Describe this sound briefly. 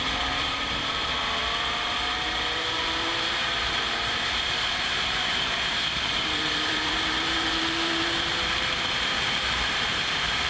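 Race car engine heard onboard an open-cockpit sports racer at speed.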